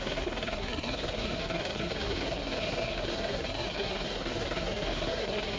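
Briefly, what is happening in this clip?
Helicopter engine and rotor noise heard from inside the cabin in flight: a steady drone with a constant high whine running through it.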